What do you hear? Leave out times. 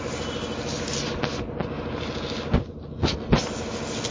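Hand mixing damp cement and rock dust with gravel in a metal tin: gritty scraping of grit and stones against the tin, with a few sharp knocks. A steady low hum runs underneath.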